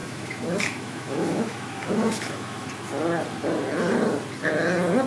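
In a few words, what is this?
dog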